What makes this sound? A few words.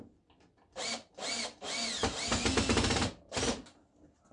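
power drill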